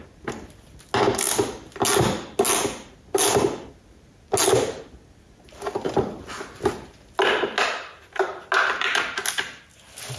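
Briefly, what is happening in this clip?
Hand ratchet clicking in short runs of quick clicks with pauses between, as the timing cover bolts are given a final tightening by hand.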